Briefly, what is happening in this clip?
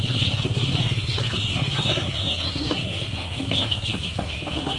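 Massed peeping of hundreds of young chicks: a dense, continuous chorus of short, high cheeps.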